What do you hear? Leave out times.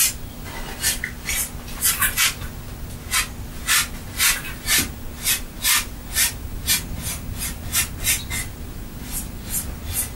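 Stiff bristle brush stroking and dabbing oil paint onto a stretched canvas.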